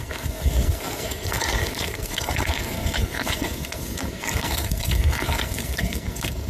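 Wet clay mud being squeezed and kneaded by hand in a tub: irregular squelches and slaps as the mix is worked for daubing a kiln wall.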